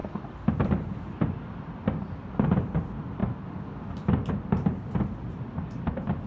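Aerial fireworks shells bursting in a quick, irregular series of sharp bangs, several a second, densest about two-thirds of the way through.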